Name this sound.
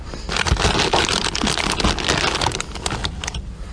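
rustling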